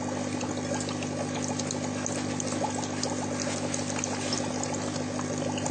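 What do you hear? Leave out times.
Water fizzing and bubbling steadily in a glass jar as an HHO electrolyser splits it into hydrogen and oxygen, with a few small pops.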